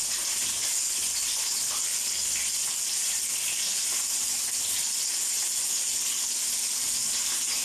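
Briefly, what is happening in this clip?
Breaded chicken strips deep-frying in hot oil in a pan: a steady sizzling hiss.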